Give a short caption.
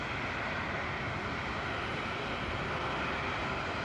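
Jet airliner's engines during a landing.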